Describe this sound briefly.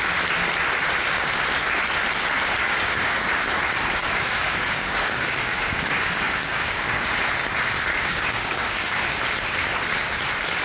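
Audience applauding: steady, dense clapping at an even level.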